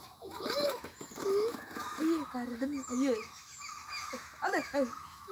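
People's voices making short exclamations and wordless vocal sounds, rising and falling in pitch, with a louder outburst about four and a half seconds in.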